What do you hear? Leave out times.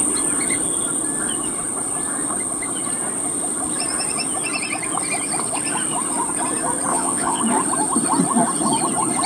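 Birds chirping.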